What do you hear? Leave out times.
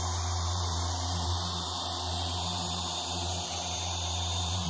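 ChemicalWorkz DA9 Pro Max dual-action polisher (1000 W motor, 9 mm throw) running steadily with a foam pad on car paint. It is pressed down hard and keeps turning without bogging down.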